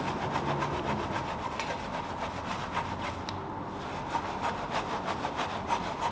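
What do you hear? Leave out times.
A foam-soaked wheel brush scrubbing a foam-covered alloy wheel, a rapid, steady rasping rub of bristles over the spokes and inside the wheel barrel.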